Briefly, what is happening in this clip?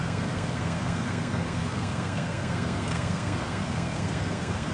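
Steady low machine hum under a constant hiss.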